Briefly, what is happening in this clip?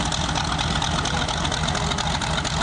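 Grumman TBM Avenger's Wright R-2600 twin-row radial engine idling steadily, with the propeller turning.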